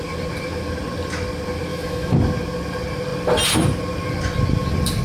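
A steady mechanical hum, like a motor running, with a few short knocks, the loudest about two seconds in and a pair around three and a half seconds in.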